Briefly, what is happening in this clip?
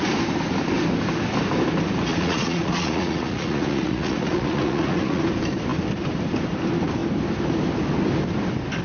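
Freight cars of a long, slow-moving freight train rolling past: a steady rumble with the wheels clicking over the rails, and a few brief high wheel squeals in the later part.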